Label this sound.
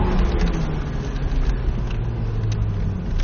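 car engine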